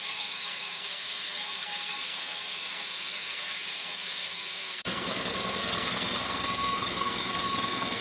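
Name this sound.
power tool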